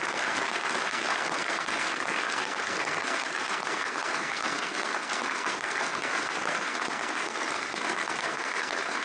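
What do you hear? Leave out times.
A crowd applauding steadily, dense clapping without a break.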